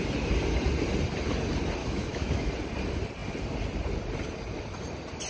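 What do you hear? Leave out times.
An R62A subway train pulling into an elevated station: a steady rumble with wheels clacking over the rail joints, growing loudest as the cars pass close by and easing as the train slows to a stop.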